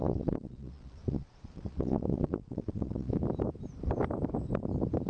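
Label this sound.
wind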